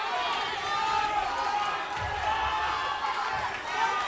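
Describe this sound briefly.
Spectators in a gym calling out and chattering during a wrestling bout, many overlapping voices with no single one standing out.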